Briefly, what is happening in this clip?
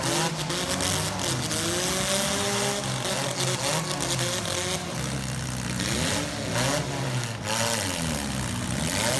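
Several demolition derby car engines revving up and down at once, the pitch of each rising and falling again and again, with scattered crunching metal impacts as the cars ram each other.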